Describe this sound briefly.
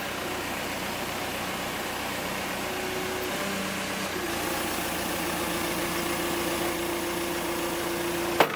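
1995 JCB 217 backhoe loader's diesel engine running steadily while the backhoe arm is worked, with a few metallic knocks.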